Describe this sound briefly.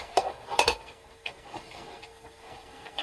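Hammer nailing pine boards to the cellar wall.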